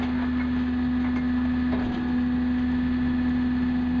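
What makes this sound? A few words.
garbage truck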